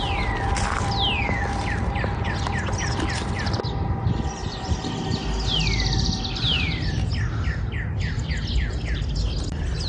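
A songbird singing the same phrase three times: a few long whistles sliding downward, then a quick run of shorter falling notes. A faint steady hum runs underneath.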